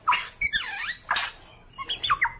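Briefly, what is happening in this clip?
White-rumped shama (Bornean murai batu) singing hard: a loud, varied run of rattles, rapid trills and whistles.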